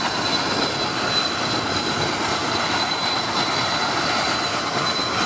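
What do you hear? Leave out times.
Mil Mi-8 helicopter running on the ground, its twin turboshaft engines giving a steady high whine over the dense noise of the turning main rotor.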